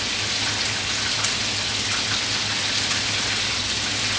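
Steady hissing background noise with a low hum under it.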